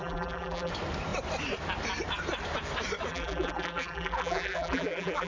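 Passengers' murmured chatter over the steady rumble of a moving coach bus.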